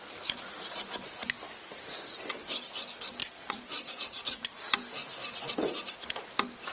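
Hand carving gouge cutting into a wooden figure in short, quick strokes: scratchy scraping with small sharp ticks, several a second, as fur texture is carved into the wood.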